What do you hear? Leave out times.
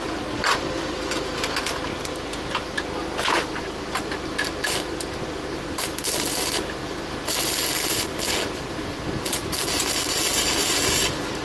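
Stick (arc) welder tack-welding an exhaust pipe to its flange.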